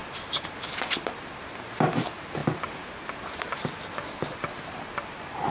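Small clicks and taps of a cologne bottle and its cap being handled, the loudest about two seconds in. Near the end comes a brief squeak as the cap is twisted off the threaded neck.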